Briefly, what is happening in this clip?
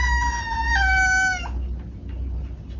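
Domestic cat meowing.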